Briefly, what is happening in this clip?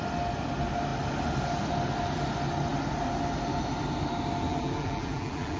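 Electric locomotive approaching and passing close by.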